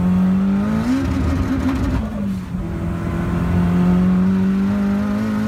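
Nissan CA18DET turbocharged 1.8-litre inline-four at high revs under hard acceleration, heard from inside the car's cabin. The engine note climbs, drops once at an upshift about two seconds in, then climbs again.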